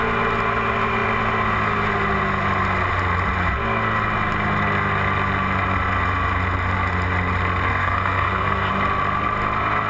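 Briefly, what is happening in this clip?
A 250 cc sport motorcycle engine running at road speed, heard from a camera mounted on the bike, with wind rushing over the microphone.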